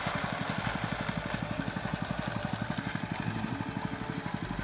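Engine-driven rice thresher running steadily, its motor giving a rapid, even beat.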